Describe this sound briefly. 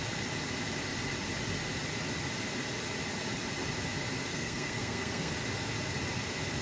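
Steady road and engine noise of a moving car heard from inside the cabin.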